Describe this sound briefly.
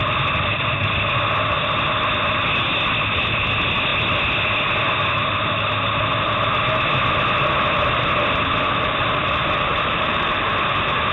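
Onboard sound of a sport motorcycle's engine running hard around a race track, a loud, steady high-revving note that shifts a little in pitch as the bike accelerates and changes gear, with no break.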